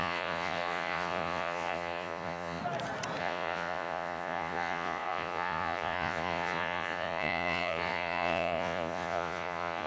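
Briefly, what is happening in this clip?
Many players' voices calling and shouting over one another across an open grass field, none of it clear as words.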